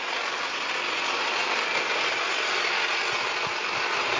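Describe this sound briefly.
Black+Decker GTC18504PC 18 V cordless hedge trimmer running steadily, its reciprocating blades cutting through the leaves and twigs of a hedge.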